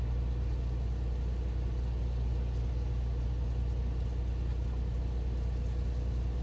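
Semi truck's diesel engine idling, a steady low hum heard inside the cab.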